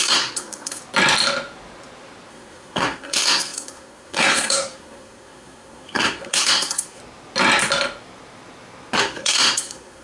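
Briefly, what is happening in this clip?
Glass marbles running through a wooden gravity marble toy: the counterweighted tipping arm swings and marbles clack on wood and clink into a wooden bowl.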